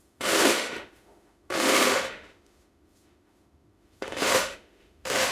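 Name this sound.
beans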